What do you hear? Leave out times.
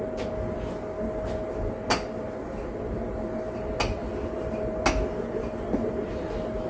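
Wooden rolling pin rolling out bread dough on a granite countertop, with about six sharp clicks at irregular intervals as the pin knocks against the stone, over a faint steady hum.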